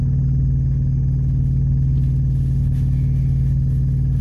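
Semi truck's diesel engine idling, a steady low drone.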